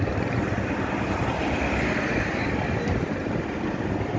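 Steady engine and road noise from a moving vehicle, with a low rumble and passing street traffic.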